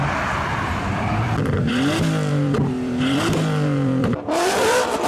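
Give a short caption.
Modified car engines revving through loud exhausts, one car after another.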